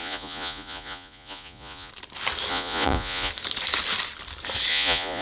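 Clear plastic bag around a mechanical keyboard crinkling as the keyboard is lifted out of its box and handled, with a sharp knock about three seconds in.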